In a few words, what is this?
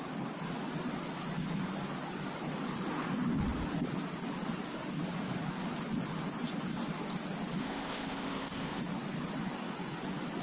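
insect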